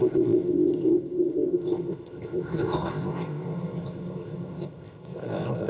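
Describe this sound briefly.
Brompton Electric's front hub motor whining steadily under the rider, its pitch sliding up and down with speed, with a few light clicks from the bike.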